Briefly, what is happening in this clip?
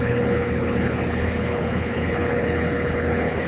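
Vacuum cleaner running steadily with a motor whine through slow passes.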